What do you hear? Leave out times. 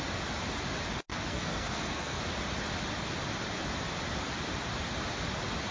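A large waterfall with heavy white water plunging into a gorge makes a dense, steady rush.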